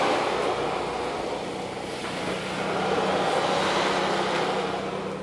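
Piano accordion made to 'breathe': the bellows are opened and closed with the air valve open and no keys pressed, giving a soft rush of air that swells twice. A faint, steady low tone sounds under it in the second half.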